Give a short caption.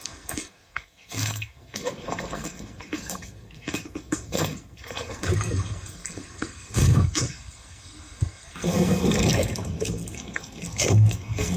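Water splashing and trickling, with irregular handling knocks and clatters.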